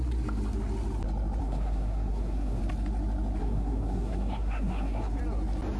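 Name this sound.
car engine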